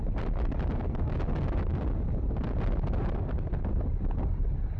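Heavy wind buffeting the microphone on a ship's open deck, in loud irregular gusts over a deep rumble.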